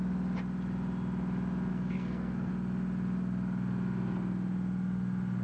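Steady low hum of running machinery, one unchanging pitch with overtones, with a couple of faint clicks.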